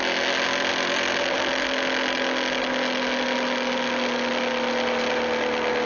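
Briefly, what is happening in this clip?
Motorcycle engine running at a steady road speed, its note holding nearly even and sinking slowly over the stretch, under a loud rush of wind noise.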